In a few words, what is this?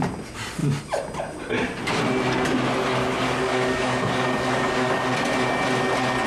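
printer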